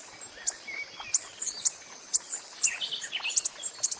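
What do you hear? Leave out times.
Hummingbird calling.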